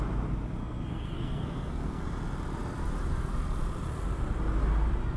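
Riding noise of a moving Honda Vario 125 FI scooter picked up by a mic inside the rider's helmet: a steady, muffled low rumble of wind and engine.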